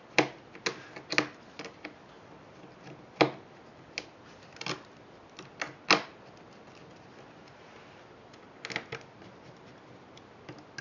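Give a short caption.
Irregular sharp clicks, taps and small snaps of plastic and metal laptop parts being handled and worked by hand and with a small screwdriver on an opened ultrabook's top case.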